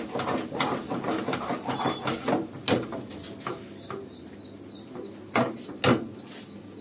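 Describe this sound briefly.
Steel ladle scraping and clinking against a steel pan as thick paneer gravy is stirred over a gas flame, with a quick run of scrapes and knocks.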